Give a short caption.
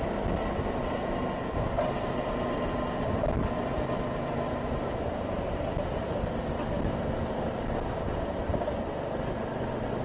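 Suzuki DL650 V-Strom's V-twin engine running under way, heard from a camera mounted on the bike together with wind and road rumble.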